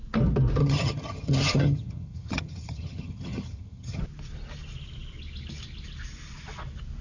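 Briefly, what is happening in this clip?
Irregular knocks, thuds and short scrapes of a new air filter element and the sheet-metal air cleaner housing of a diesel semi truck being handled and fitted together by hand.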